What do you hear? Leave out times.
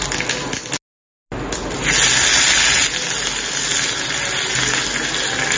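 Tempering of mustard seeds, urad dal, curry leaves and dried red chilli sizzling in hot oil in a small tadka pan.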